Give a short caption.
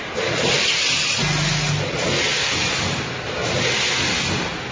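Automatic packaging machine with a multihead weigher running.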